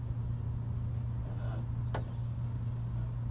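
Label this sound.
RC crawler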